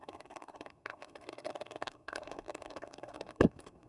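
Small clicks and scrapes of a hex screwdriver backing tiny 0.050-inch hex screws out of a metal guitar-pedal enclosure, with one sharper click about three and a half seconds in.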